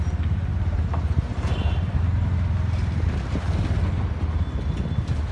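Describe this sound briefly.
Motorcycle engine running as it rides slowly through street traffic: a steady low rumble.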